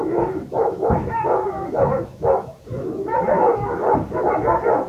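Several kennelled dogs barking at once, a dense run of overlapping barks that starts a moment in and carries on, with a brief lull about two and a half seconds in.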